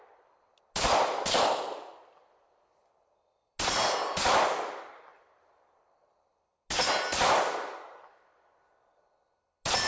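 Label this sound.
pistol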